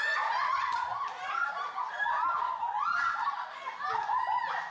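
A group of girls laughing loudly together, many high voices overlapping and swelling in waves through the whole stretch.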